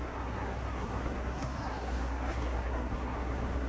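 Steady low hum with an even rumbling background noise, level throughout, in a pause between sentences.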